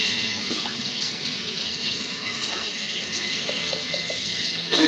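Domestic turkeys calling: scattered faint chirps over a steady hiss, with a few louder short calls about four and a half seconds in.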